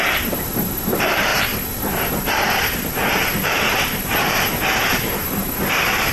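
Steam locomotive exhaust chuffing in slow, even beats, a little under two a second, as the engine works its train at low speed.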